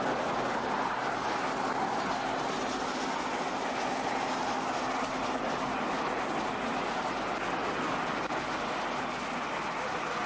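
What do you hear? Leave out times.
Steady rush of highway traffic and wind noise.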